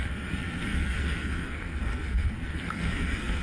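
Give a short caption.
Edges hissing and scraping over packed, tracked snow on a fast downhill ski run.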